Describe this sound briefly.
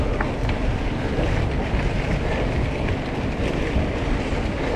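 Off-road vehicle running along a rough dirt trail: a steady rush of wind buffeting the microphone over the engine noise, with small rattles and knocks from the bumpy ground.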